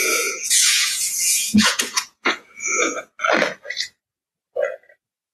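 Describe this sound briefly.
A person exhaling and laughing breathily close to a microphone, heard through a video call.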